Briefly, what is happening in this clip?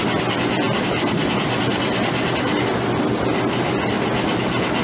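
Sandpaper block rubbing back and forth in short strokes on a thin sheet of balsa wood, a quiet, steady scratching. The balsa is being thinned to about 15–20 thousandths of an inch for propeller blades.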